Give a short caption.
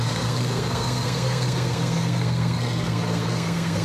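Big diesel engines of lifted mud trucks running hard and steady, a deep drone whose pitch wavers up and down as they strain against each other.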